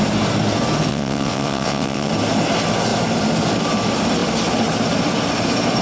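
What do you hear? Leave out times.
MV-22 Osprey tiltrotor's two Rolls-Royce turboshaft engines and proprotors running steadily as it taxis in helicopter mode, a dense rotor noise with a steady turbine whine over it.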